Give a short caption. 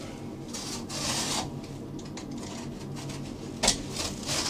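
Cardboard packaging rustling and scraping as it is handled and pulled apart, with a few sharp knocks.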